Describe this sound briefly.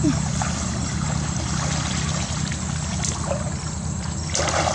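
Muddy pond water sloshing, splashing and trickling as a person wades through it and lifts and dips a basket fishing trap, with sharp splashes now and then.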